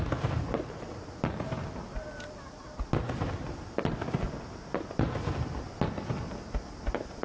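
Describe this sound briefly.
Aerial firework shells booming: more than a dozen sharp reports at irregular intervals, several coming in quick pairs or triplets, between them a steady crackling hiss.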